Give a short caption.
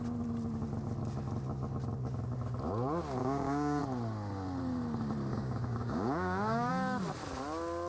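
Snowmobile engine running and revving, its pitch rising and falling several times as it is ridden.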